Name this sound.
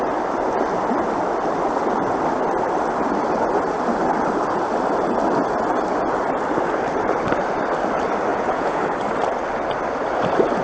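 stream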